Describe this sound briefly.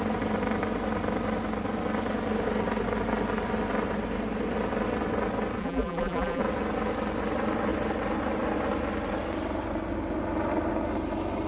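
Helicopter running steadily, a loud, even drone of rotor and engine whose pitch holds almost constant.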